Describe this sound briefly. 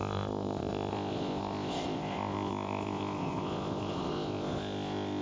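M2R pit bike's engine heard from on board, revving up and down over and over as it is ridden over rough ground, with clattering from the bike.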